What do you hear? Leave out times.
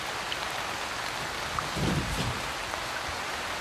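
Steady rain falling, an even hiss. A few soft knocks sit over it.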